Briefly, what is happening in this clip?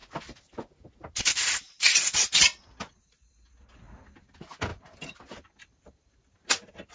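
Hands working on an electric scooter's handlebar and throttle: a run of light clicks and rustles of cables and plastic parts.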